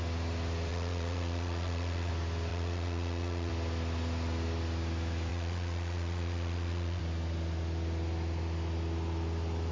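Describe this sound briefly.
Cessna single-engine light airplane's piston engine and propeller droning steadily in flight, heard inside the cabin: a loud, deep, even hum with higher tones that slowly waver.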